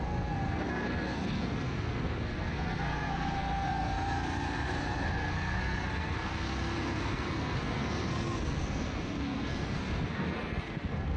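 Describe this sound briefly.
Go-kart engine running hard on the throttle, its pitch climbing on the straights and dropping into the corners, with wind buffeting the onboard microphone.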